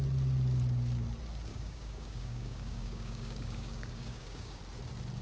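Car engine drone and road noise heard from inside the cabin while driving on a wet road in rain. The engine hum is strongest for about the first second and a half, then eases off to a steady, lower level, with a hiss of wet tyres and rain underneath.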